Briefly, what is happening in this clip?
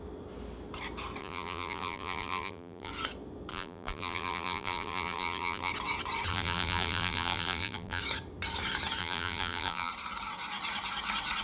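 Wire whisk beating heavy cream and blueberry sauce together in a small bowl: rapid scratchy whisking against the bowl, with a few short pauses.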